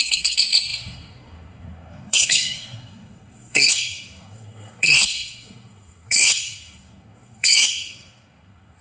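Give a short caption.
Lovebird calling.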